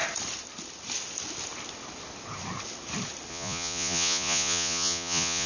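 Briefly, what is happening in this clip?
Two dogs snuffling and sniffing through ferns and undergrowth, with leaves and twigs rustling as they push through.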